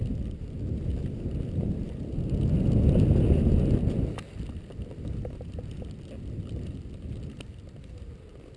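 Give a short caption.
Wind buffeting the microphone of a camera worn while skiing, along with skis sliding through soft powder snow.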